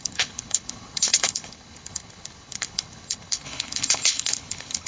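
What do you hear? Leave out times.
A wood campfire crackling.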